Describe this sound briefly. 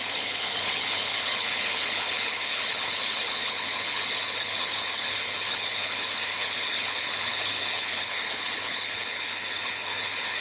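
Electric vacuum pump running steadily.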